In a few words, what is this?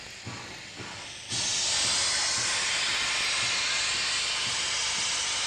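steam locomotive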